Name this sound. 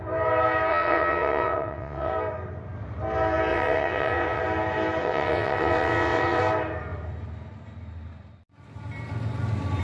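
freight train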